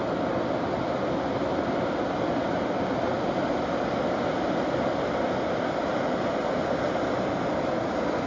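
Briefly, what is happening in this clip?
Surf washing through a river mouth, a steady, unbroken rushing noise.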